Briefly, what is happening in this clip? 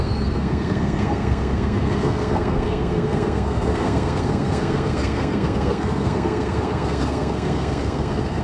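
Heavy diesel site machinery giving a steady low rumble that slowly fades away.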